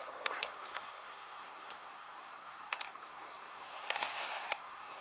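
Scattered sharp clicks and taps of fishing tackle being handled by hand, with a small cluster of quick clicks about three and a half seconds in, over a faint steady hum.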